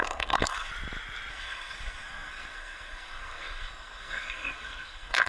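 Pool water splashing and sloshing against an action camera's waterproof housing as it goes under and back out of the water. Sharp splashes come about half a second in and again near the end, with a muffled wash of water between them.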